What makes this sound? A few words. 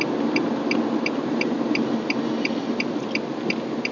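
turn signal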